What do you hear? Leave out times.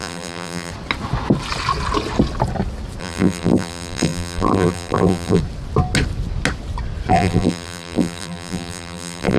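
Metal spoon mashing and stirring boiled potatoes in a glass bowl: irregular clinks and knocks of the spoon against the glass, a few with a brief ring, over soft mashing and scraping sounds.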